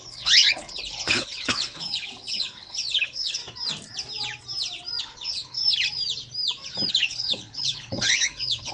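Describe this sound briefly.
Small parrots in a mixed aviary of cockatiels, budgerigars and lovebirds chattering and calling.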